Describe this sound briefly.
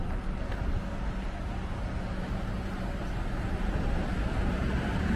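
City street traffic.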